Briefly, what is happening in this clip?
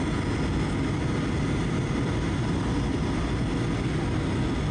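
Inside the cabin of a Boeing 737-800 on approach: steady roar of the CFM56-7B engines and airflow, with faint steady whining tones over it.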